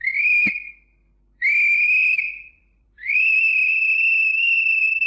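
Three high whistled tones at a nearly steady pitch: two short ones, then a long held note of about three seconds that cuts off sharply.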